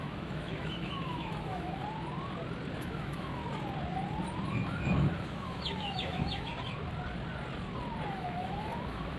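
A siren wailing, its pitch sliding up and down about every two seconds, over a steady low hum. A single soft knock is heard a little past halfway.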